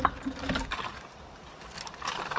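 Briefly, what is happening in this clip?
Squirrels scrabbling and knocking about close to the camera: two bursts of irregular clicks, knocks and scraping.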